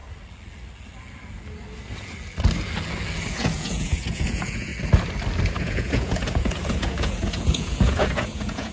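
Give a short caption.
A mountain bike riding past on a dirt trail through dead leaves: tyre noise with rapid clicks and rattles from the bike.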